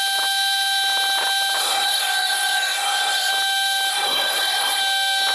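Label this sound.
power tool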